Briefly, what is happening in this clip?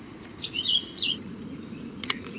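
Small birds chirping and calling in short phrases over a steady thin high whine.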